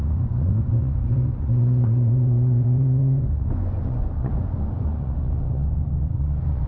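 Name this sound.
car engine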